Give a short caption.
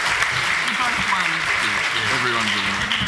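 An audience applauding.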